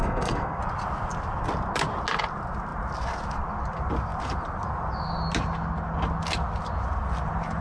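Plastic trim clips of a 2017 Toyota Highlander's rear cargo trim panel snapping loose as they are pried out with a plastic trim tool: about five sharp plastic clicks, the loudest pair about two seconds in.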